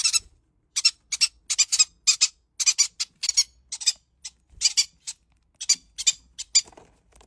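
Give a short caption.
Green-cheeked conures calling in short, high-pitched squeaky chirps and squawks, many in quick runs with brief pauses between them.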